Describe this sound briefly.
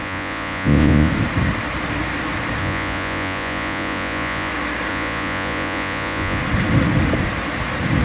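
Steady hiss of an open control-room audio feed with a faint high whine.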